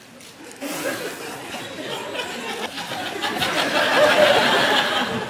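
Studio audience laughing, starting about half a second in and swelling over the next few seconds.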